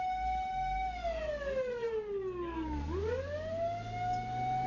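Fire engine siren wailing. The tone holds high for about a second, slides slowly down for about two seconds, then sweeps quickly back up and holds, over a low engine drone.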